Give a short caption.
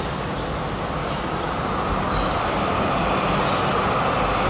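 Yarra Trams B2-class articulated tram passing close by on street track.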